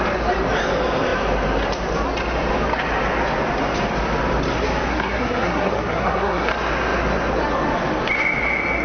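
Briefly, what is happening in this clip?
Ice hockey rink ambience: skates scraping on the ice, stick and puck clicks and spectators talking.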